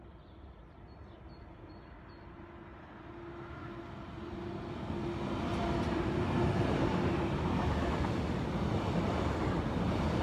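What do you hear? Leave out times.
SBB RABDe 500 ICN tilting electric trains passing at speed.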